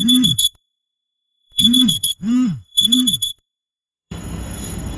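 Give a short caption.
Smartphone alarm ringing: two rounds of a short tune, each made of three low tones that rise and fall, with quick high beeps in fours over the first and last.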